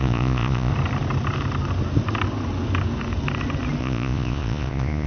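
Steady low rumble of a jet aircraft passing overhead, with faint short high ticks scattered over it.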